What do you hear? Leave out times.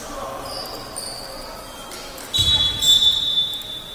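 Basketball court sounds in a large gym: sneakers squeaking on the floor, voices, and a ball thudding.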